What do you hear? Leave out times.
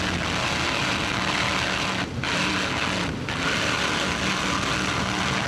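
High-performance catamaran powerboat's engines running at speed, a steady drone over the rush of water and wind; the sound cuts out very briefly a few times.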